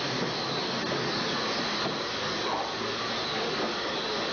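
Hard plastic wheels of two children's Big Wheel-style tricycles rolling over a concrete garage floor: a steady, loud, rough rumble.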